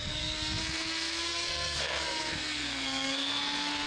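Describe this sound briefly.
E7 radio-controlled helicopter flying slow 3D manoeuvres. The rotor and motor note sweeps up and down in pitch as it swoops and turns, over a thin, steady high whine.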